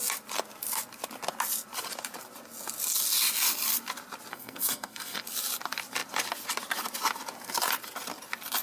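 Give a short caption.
A blister pack being torn open by hand: the cardboard backing tears and the plastic blister crinkles.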